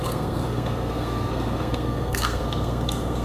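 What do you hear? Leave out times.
Close-up eating sounds: wet chewing and squishy mouth noises from soft, sauce-coated seafood boil, with scattered sharp clicks and smacks. A steady low hum runs underneath.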